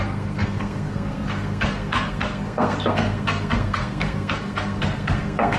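Chef's knife finely slicing kaffir lime leaves on a plastic cutting board: a steady run of quick taps, about three a second, slightly irregular.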